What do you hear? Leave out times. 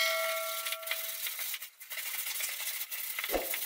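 Sandpaper rubbing by hand along the edges of a plywood strip, in short strokes.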